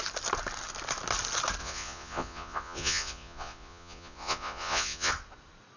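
Cardboard trading-card box and its packaging being handled and opened: irregular sharp clicks, taps and crinkles, the loudest about four and a half seconds in. It stops shortly after, leaving only a steady hiss.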